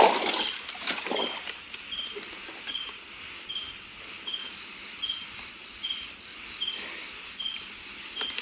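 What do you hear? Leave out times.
Night insects calling.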